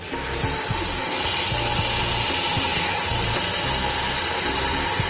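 Kitchen faucet spraying water into a steel bowl of rice in a stainless steel sink, rinsing the rice. The steady run of water starts just after the beginning and cuts off near the end.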